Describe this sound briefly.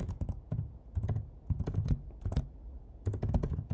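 Typing on a computer keyboard.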